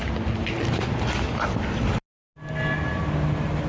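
Outdoor street ambience with scattered clicks and rustle from a handheld phone carried while walking. The sound drops out completely for a moment about halfway through, then returns as a steady low hum with a faint tone.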